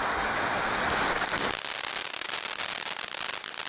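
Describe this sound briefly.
Liuhua LH1-1-5 firework fountain spraying sparks with a steady hiss.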